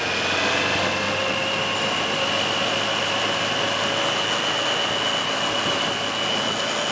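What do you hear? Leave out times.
Suzuki GSX1400's inline-four engine running under way, over steady wind noise.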